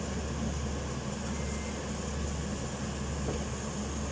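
A steady low hum with a faint hiss.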